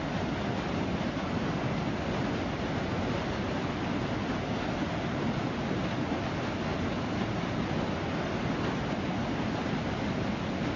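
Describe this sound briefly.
Waterfall: steady loud rush of falling water.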